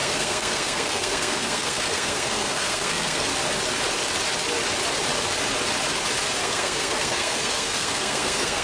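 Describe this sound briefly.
Water falling steadily from a height into a pool, splashing continuously: an even, unbroken rushing hiss from a small artificial waterfall.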